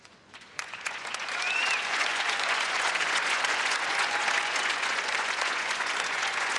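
Arena crowd applauding. A few scattered claps come first, then the applause swells within about a second and carries on steadily.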